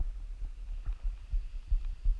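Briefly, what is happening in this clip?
Wind buffeting the camera microphone: a steady low rumble full of irregular thumps.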